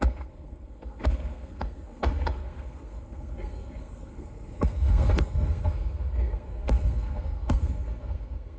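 Aerial firework shells bursting overhead in quick succession: sharp booms every second or so, with a rumble between them. The booms come thicker and louder about four and a half seconds in.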